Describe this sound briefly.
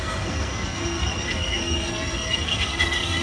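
Trenitalia regional train with an E.464 electric locomotive running slowly along the platform.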